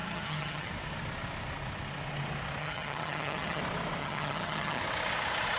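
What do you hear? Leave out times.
2016 Isuzu NRR's four-cylinder turbodiesel idling steadily, heard close up over the open engine bay.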